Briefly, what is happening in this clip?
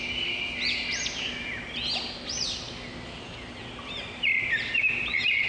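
Small birds chirping and calling in quick repeated notes.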